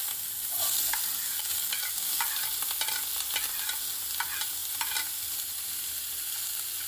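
Diced red onion sizzling as it drops into hot ghee in a stainless steel frying pan: a steady hiss, with a metal spoon scraping and tapping against a plate every second or so as the onion is pushed off.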